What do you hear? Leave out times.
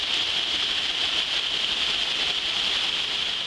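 Rain-swollen wet-weather waterfall: water pouring over a rock ledge onto stone, a loud, steady rush.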